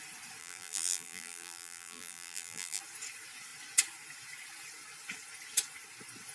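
Samosas deep-frying in hot oil in a kadai, golden brown and nearly done: a steady sizzle with a few sharp clicks as a wire spider skimmer turns them.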